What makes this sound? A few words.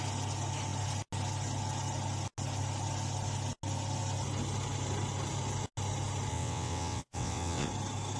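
baler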